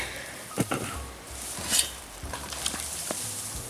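Metal blade of a long-handled trail tool scraping through root mat and soil and flinging it off the trail tread, broadcasting the dug material. A few separate scrapes, with loose dirt scattering.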